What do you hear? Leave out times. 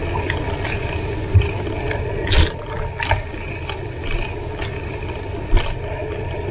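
Bicycle rolling along a bumpy dirt forest trail: a steady low rumble of tyres on dirt, with scattered knocks and rattles from the bike over the bumps.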